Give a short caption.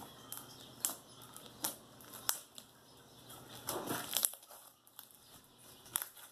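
Blue foam-bead slime being squeezed and worked in the hand, giving irregular crackling clicks and pops.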